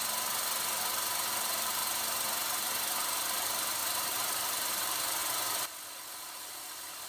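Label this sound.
milling machine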